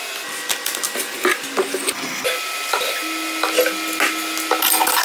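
Scattered knocks and clicks of wooden barrel staves and metal pipe clamps being handled on a workbench, with a dense clatter near the end, over a faint steady hum.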